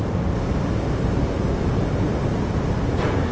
Ascolto il tuo cuore, città. I listen to your heart, city. Several chapters **SCROLL DOWN FOR ALL RECORDINGS** - Terrace late December round 2 p.m. and barking Lucy in the time of COVID19
"Terrace late December round 2 p.m. and barking Lucy in the time of COVID19" Soundscape
Chapter CLXXXIII of Ascolto il tuo cuore, città. I listen to your heart, city
Tuesday December 28th 2021. Fixed position on an internal terrace at San Salvario district Turin, About one year and four months after emergency disposition due to the epidemic of COVID19.
Start at 2:20 p.m. end at 2:57 p.m. duration of recording 36'55''.
Torino, Piemonte, Italia, 28 December 2021